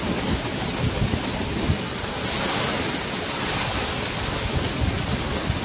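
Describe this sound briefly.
Fish sizzling in a hinged wire grill basket over a charcoal fire, a steady noisy hiss, with wind rumbling on the microphone now and then.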